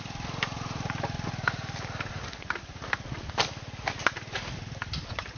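Small motorcycle engine running steadily at low speed on a rough dirt track, dipping briefly about halfway. Sharp clicks and knocks are scattered through, about two a second.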